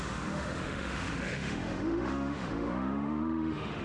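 Dirt bike engine heard from on board, revving hard as the rider accelerates and shifts, its pitch climbing and dropping away several times.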